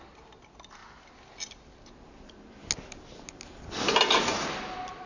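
Metal engine parts and tools clinking as they are handled: a few light clicks, then a brief louder metallic clatter about four seconds in.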